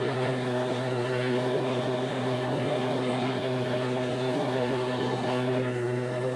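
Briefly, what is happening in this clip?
Stihl handheld gas leaf blower's two-stroke engine running steadily.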